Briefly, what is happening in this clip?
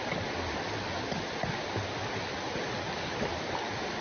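Camping gear being handled and packed, giving a few light clinks and knocks over a steady rushing background noise.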